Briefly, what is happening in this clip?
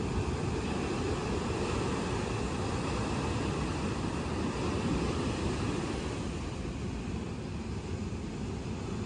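Rough sea surf breaking and washing up a sand beach.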